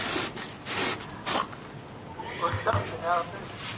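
Handling of painting supplies: a few short rustling scrapes in quick succession, then quieter, with a faint murmured word and a small click about three seconds in.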